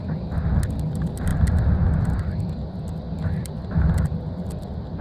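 Inside a coach at motorway speed: a steady low rumble of engine and tyres under a rushing road and wind noise that swells and fades, with a scatter of small clicks and rattles.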